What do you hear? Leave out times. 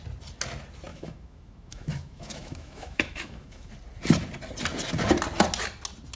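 Miniature schnauzer rummaging with its head in a cardboard box: the cardboard rustles and scrapes in irregular short crackles and knocks.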